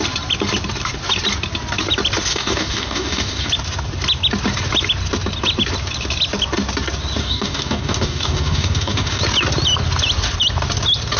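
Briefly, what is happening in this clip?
Ducklings pecking feed from a metal basin: a constant patter of bill taps and clicks on the metal.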